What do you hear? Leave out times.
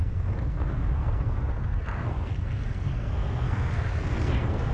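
Wind buffeting a helmet camera's microphone during parachute canopy flight: a loud, steady low rumble with irregular gusty surges.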